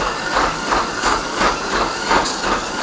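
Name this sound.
treadmill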